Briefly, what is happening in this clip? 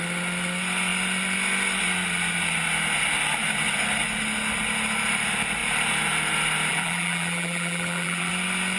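SK Lite modified race car's engine heard from inside the cockpit at racing speed.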